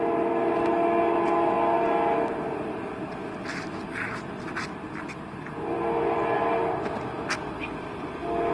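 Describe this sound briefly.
Approaching locomotive's multi-note air horn sounding for the grade crossing: a long blast, a shorter one.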